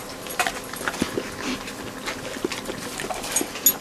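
Pit bull licking and smacking its mouth on a mouthful of peanut butter: a run of irregular short smacks and clicks.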